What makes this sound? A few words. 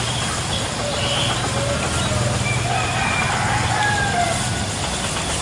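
rooster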